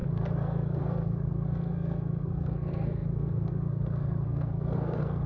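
A vehicle engine running at a steady, even speed while travelling, with a few brief rushes of noise over it.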